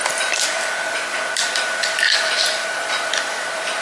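A few faint metallic clicks and scrapes of a small screwdriver tip working against a small screw that will not come loose.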